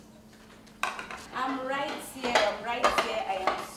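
Metal spoon clinking and scraping against a ceramic plate and a steel cooking pot, starting about a second in, with several sharp clinks among the scraping.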